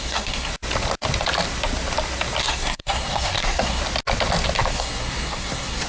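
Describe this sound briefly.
Typing on a computer keyboard: a quick, irregular run of key clicks, broken by a few brief moments of silence.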